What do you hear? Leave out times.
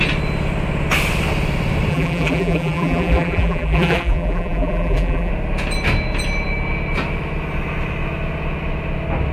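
Kintetsu 8600-series electric train running, heard from inside the train.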